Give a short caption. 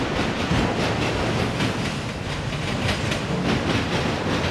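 Freight train's enclosed autorack cars rolling past close by: a steady, loud rumble of steel wheels on rail, with a continual run of wheel clicks over the rail joints.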